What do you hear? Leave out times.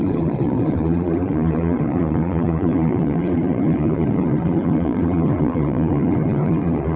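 Steady drone of jet engines and rushing air heard inside an airliner cabin in flight, unbroken and even.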